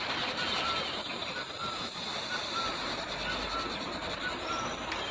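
A bird repeating one short, high call about once a second, faint, over a steady outdoor hiss.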